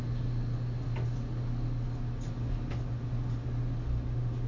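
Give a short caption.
Steady low hum from an electric express train's onboard equipment as it stands at a platform.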